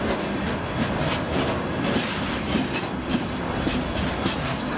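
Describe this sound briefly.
Freight train wagons rolling past: a steady rumble of steel wheels on the rails, with continual clacking as the wheelsets cross rail joints.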